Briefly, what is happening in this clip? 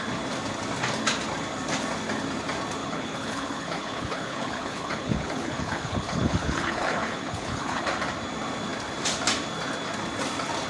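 Clay brick making machine running with a continuous mechanical rattle and a faint steady high whine. Occasional sharp knocks stand out above it.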